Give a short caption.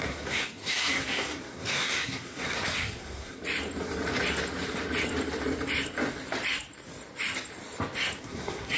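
A bellows foot pump pressed by hand, pushing air through its hose into an inflatable vinyl float: a series of airy puffs at uneven intervals, one per stroke.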